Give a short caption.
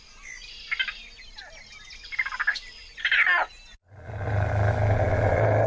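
Animal calls in three parts. First a string of short high chirps and squeals.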